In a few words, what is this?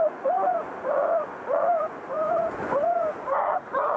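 dog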